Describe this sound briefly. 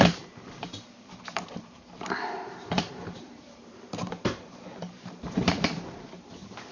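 Camera handling noise as the camera is carried and fitted back onto its tripod.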